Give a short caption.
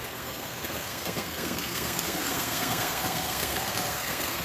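Lionel tinplate toy trains running on three-rail tinplate track.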